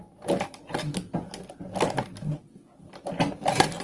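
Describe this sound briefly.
Domestic sewing machine stitching fabric in stop-start runs, a fast clatter of needle clicks.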